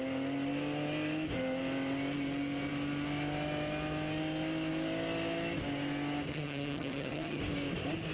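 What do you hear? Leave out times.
Ginetta G50 race car's V6 engine heard from onboard at racing speed, revving up through the gears and falling back on braking.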